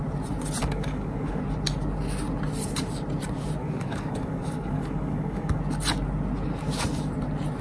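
Photo cards being handled and slid against one another: a scatter of short papery rustles and clicks over a steady low hum.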